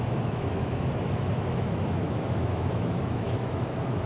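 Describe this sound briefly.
Steady low rumble and hum of a paint spray booth's ventilation fans running.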